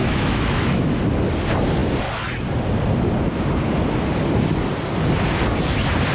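Freefall airstream rushing across a skydiving camera's microphone: a loud, steady wind noise that buffets the mic.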